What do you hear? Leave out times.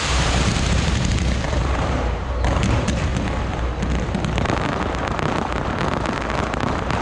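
Fireworks display firing without a break.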